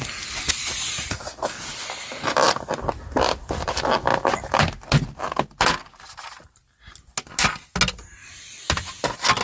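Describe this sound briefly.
Plastic door-sill and pillar trim of a BMW E60 being worked loose by hand: plastic scraping and rubbing.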